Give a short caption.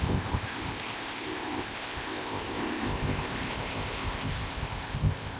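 Street traffic: cars passing on a wet road, their tyres hissing on the wet surface over a low engine rumble, with wind noise on the microphone.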